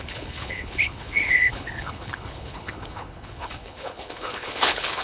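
Footsteps rustling through dry fallen leaves, getting busier near the end. A dog gives a few faint short whines between about a half and one and a half seconds in.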